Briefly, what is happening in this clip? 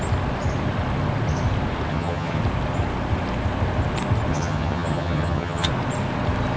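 Steady rush of a swollen stream flowing over snags and riffles, with faint high bird chirps here and there.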